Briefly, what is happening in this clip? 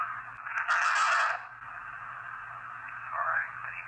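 Spirit box radio static played back through the small speaker of a handheld Panasonic voice recorder.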